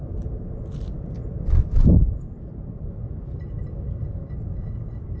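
Steady low outdoor background rumble. About one and a half seconds in there is a loud, short double rustle and thump, and near the end faint high bird chirps.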